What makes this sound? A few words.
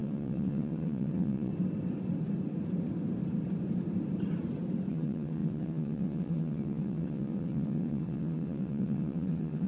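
jet engine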